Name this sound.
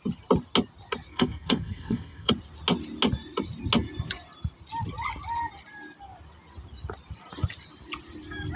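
rooster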